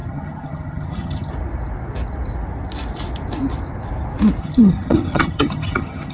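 Mouth sounds of someone eating rice and meat by hand: chewing and lip-smacking, with a short cluster of louder smacks and brief low hums about four and a half seconds in, against a steady low hum.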